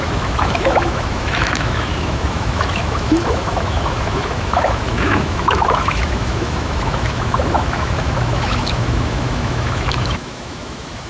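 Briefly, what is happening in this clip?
Canoe being paddled through still floodwater.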